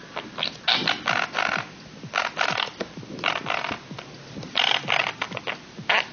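Budgerigar chattering: a string of short, scratchy chirps and warbles in quick bursts with brief pauses between them.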